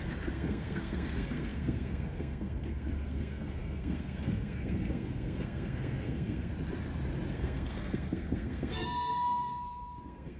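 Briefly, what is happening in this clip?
Freight train covered hopper cars rolling past at close range: a steady rumble of steel wheels on the rails.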